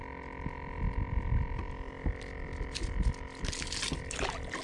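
A small spotted sea trout is dropped back into the water from a kayak: a short burst of splashing about four seconds in. Under it, wind rumbles on the microphone and a faint steady tone runs on.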